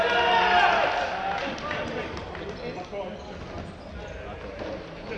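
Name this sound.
players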